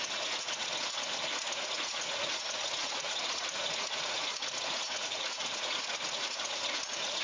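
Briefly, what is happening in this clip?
Automatic incense-stick making machine running continuously: an even mechanical clatter of many small rapid clicks from its feed and coating mechanism.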